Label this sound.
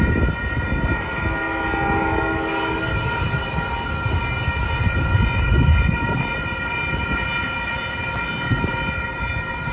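crossing bell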